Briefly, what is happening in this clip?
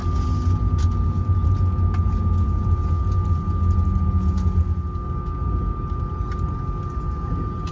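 Cabin noise of an Airbus A321 taxiing.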